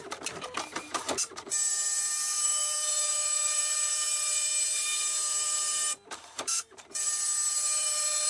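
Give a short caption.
Epson LQ-300+II 24-pin dot matrix printer printing a solid black bar at its slowest, densest setting.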